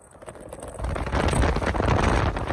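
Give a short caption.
Wind buffeting the microphone of a boat running at speed across choppy water, coming in loud gusting surges with the rush of the water beneath.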